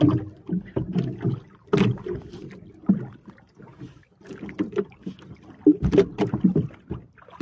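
Irregular knocks and thuds on a small wooden outrigger boat at sea, with water sloshing against the hull, a few of the knocks sharper and louder than the rest.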